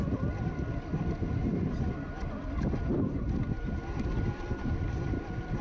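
Onboard sound of an RC4WD Trail Finder 2 scale RC truck crawling through a muddy, rocky ditch, recorded by a GoPro on its roof: a steady high whine from its electric motor and gearing over a constant rumble of wind noise and jostling on the mic.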